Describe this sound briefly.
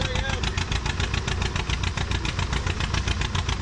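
Antique John Deere tractor's two-cylinder engine working hard under load as it pulls a weight-transfer sled, its exhaust a rapid, even beat.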